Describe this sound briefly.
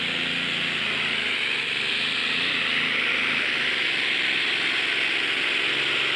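Multi-engine modified pulling tractor running flat out under load on a pull, a steady, hissing engine din. Its engines are being pulled down: the commentator judges the gear was a bit too high.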